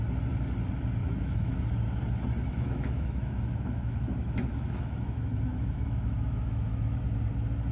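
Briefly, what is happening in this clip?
Hitachi ZX130-5N hydraulic excavator digging in sand.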